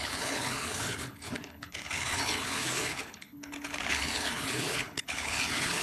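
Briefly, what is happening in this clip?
Utility knife blade drawn again and again along a steel ruler, cutting strips from a sheet of P240 sandpaper.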